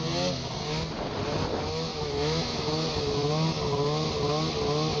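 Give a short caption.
Snowmobile engine running under throttle through deep snow, its pitch rising and falling as the rider works the throttle.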